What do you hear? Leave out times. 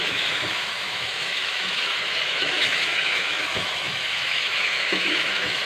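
Sauce and sliced vegetables sizzling and frying in a wok, with a metal spatula scraping and stirring against the pan.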